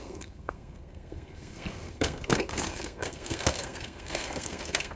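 Aluminium foil crinkling and crackling as a hand picks at it, starting about one and a half seconds in.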